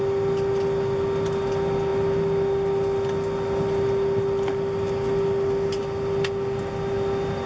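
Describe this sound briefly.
Jet airliner engines at low taxi power, heard inside the cabin as a steady hum with one constant tone over a low rumble.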